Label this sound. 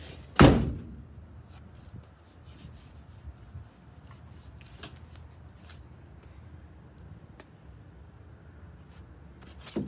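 truck door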